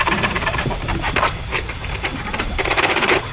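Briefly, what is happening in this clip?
Hands working on a bare plywood speaker box.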